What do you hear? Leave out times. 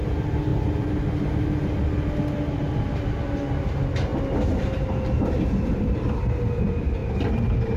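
Seibu 2000 series electric train running, heard inside the car: a low rumble of the running gear under a steady motor and gear whine.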